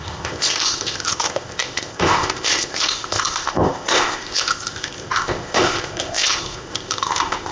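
Eggs being cracked one after another against a stainless steel bowl: irregular sharp taps and shell crunches. A stove knob clicks as it is turned at the very start, and a low steady hum runs underneath.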